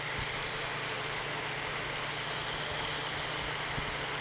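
Small electric fan heater running on high heat: its freshly oiled fan motor gives a steady hum and the rush of air through the grille. A short, louder blip comes right at the end.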